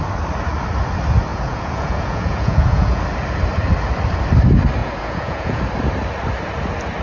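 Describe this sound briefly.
Wind buffeting the microphone in uneven low gusts.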